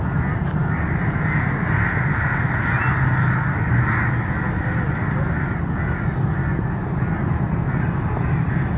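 Crows cawing over the low, steady rumble of approaching Pakistan Railways GU20 (GE U20C) diesel-electric locomotives.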